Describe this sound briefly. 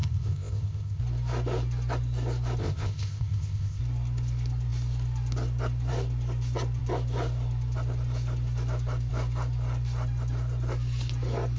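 Pencil scratching across paper in bursts of quick sketching strokes, with pauses between, over a steady low electrical hum.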